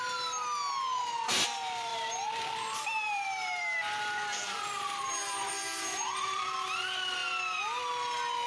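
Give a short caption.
Several fire engine sirens wailing at once, their pitches rising and falling and overlapping.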